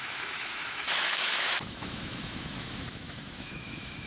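Sliced onions and green peppers sizzling in a frying pan over a campfire: a steady hiss that swells loudly for under a second about a second in. After that it gives way to the crackle of the burning wood fire.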